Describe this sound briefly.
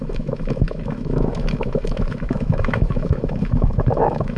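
Underwater sound picked up by a submerged camera: a muffled low rush of water, with many small clicks and crackles.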